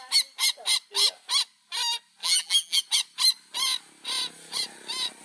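Lure recording of Papuan ruak-ruak (sintar) rail calls: a fast run of short, repeated call notes, about five a second, with a short break about two seconds in. A lower buzzing sound joins under the calls about four seconds in.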